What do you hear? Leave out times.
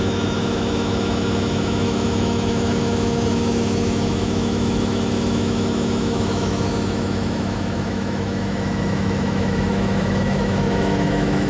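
CNC router at work engraving MDF: a steady machine drone from the HSD electro spindle and the Becker VTLF 250 dry rotary-vane vacuum pump holding the sheet down, with a hiss of cutting.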